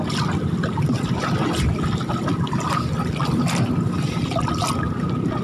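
Water trickling and dripping off a cast net as it is gathered in by hand out of lake water, with a few small splashes now and then.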